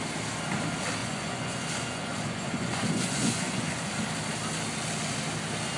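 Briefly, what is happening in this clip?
Fire truck engine running steadily with a low hum under a constant rush of noise, powering the pump that feeds the hose lines.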